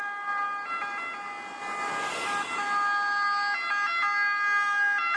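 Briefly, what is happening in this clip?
Italian ambulance's two-tone siren alternating steadily between two pitches, getting louder as the ambulance approaches.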